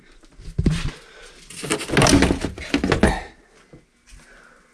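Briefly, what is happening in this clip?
Hard plastic Jaguar engine cover being pulled up off the engine.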